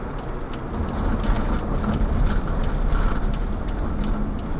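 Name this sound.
car interior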